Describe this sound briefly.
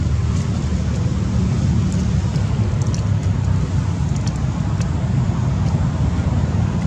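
Steady low outdoor rumble with a few faint crackles of dry leaves scattered through it.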